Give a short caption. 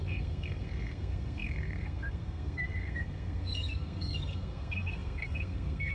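Small birds chirping almost without pause in quick runs of short notes.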